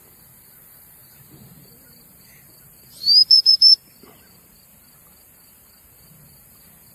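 A handler's whistle blown loudly once, about three seconds in: a short rising note that breaks into four quick equal toots. Faint, steady insect chirping of a few pulses a second runs behind it.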